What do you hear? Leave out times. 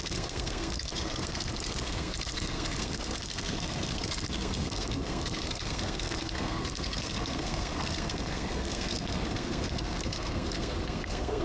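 Wind buffeting the microphone and 650b gravel tyres rolling over a dry dirt trail as a gravel bike coasts fast downhill, with many small clicks and rattles from the bumps.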